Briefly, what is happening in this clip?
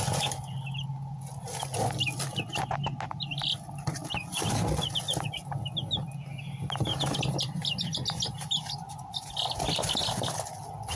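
Young chicks peeping, short high cheeps in quick runs, over a steady low hum and scattered clicks.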